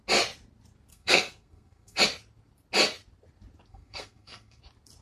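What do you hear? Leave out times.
Blue nose pit bull breathing hard through its nose with its jaws clamped on a rope toy.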